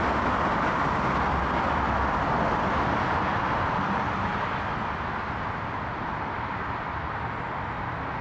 Berlin Wall of Sound, koenigsweg bridge over highway 120909